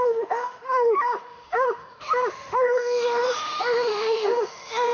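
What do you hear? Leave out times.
Coonhounds barking treed.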